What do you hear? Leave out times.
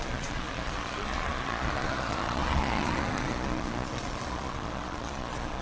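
City street traffic noise.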